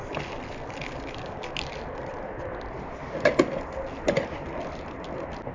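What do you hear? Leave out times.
Metal kebab skewers threaded with meat and pinecones clinking against each other and the plate as they are handled.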